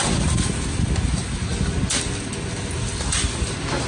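Sugarcane stalks being loaded into a truck's cargo bed: four sharp knocks at uneven intervals of one to two seconds as bundles land on the load and strike the bed, over a steady low rumble.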